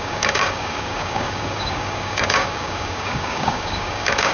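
A camera shutter firing three times, about two seconds apart, each shot a quick double click, against near silence.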